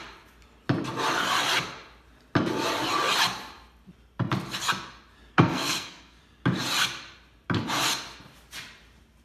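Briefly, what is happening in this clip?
A wooden-bodied hand plane taking about ten full-length strokes along a white oak strip, each a loud shearing rasp that starts sharply and tails off.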